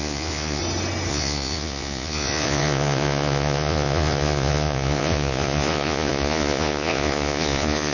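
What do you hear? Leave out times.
1999 Mazak Multiplex 6200Y twin-spindle CNC lathe running a cycle: a motor hum with a faint rising whine.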